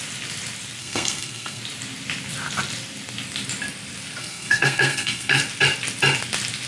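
Large metal spoon scraping and scooping crumb-topped squash gratin out of a cast iron skillet, then a quick run of clicks and scrapes about four and a half seconds in as the scoop is set down on a ceramic plate.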